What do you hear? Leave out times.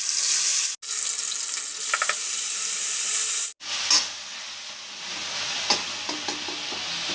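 Chopped onion and tomato sizzling as they fry in oil in a metal wok, with a spatula stirring and scraping the pan in clicks and scrapes.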